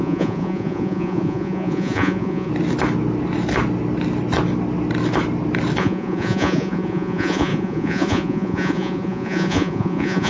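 Knife slicing through a fresh jalapeño pepper and knocking the cutting board, a crisp chop roughly every three-quarters of a second, beginning about one and a half seconds in, over a steady low hum.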